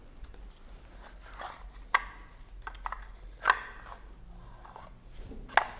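Soft cloth rustling as cloth sleeve covers are pulled up the arms, with a few short light knocks and taps as hands and forearms settle onto a wooden school desk, the clearest two about a second and a half apart in the middle.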